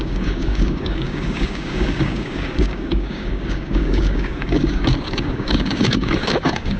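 Wind buffeting the microphone over the rumble of a mountain bike on rough trail, with a run of sharp, irregular knocks and rattles over the last few seconds as the bike goes over rougher ground.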